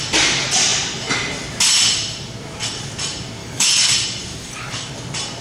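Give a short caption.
Loaded barbell clanking during power cleans.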